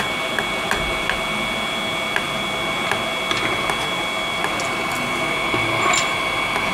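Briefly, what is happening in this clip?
Small sharp clicks and taps, about a dozen irregularly spaced, as metal tools and brackets touch an iPhone XS Max display module being worked on by hand, over a steady faint high whine.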